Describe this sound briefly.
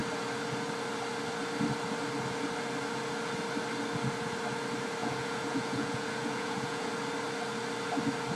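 Electric appliance motor running steadily: an even rushing drone with a constant mid-pitched hum and some uneven low rumbling underneath.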